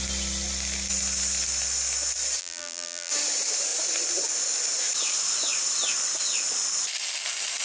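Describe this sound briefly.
Pork and vegetable skewers sizzling on a wire grill rack, with small crackles.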